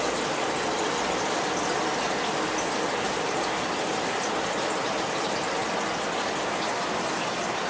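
Water from an aquarium filter's outflow pouring and splashing steadily onto the surface of a turtle tank.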